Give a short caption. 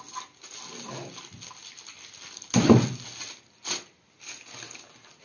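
Thin plastic bags crinkling and rustling as they are pulled off studio monitor speakers, with scattered clicks and several dull thumps from the speaker cabinets being handled.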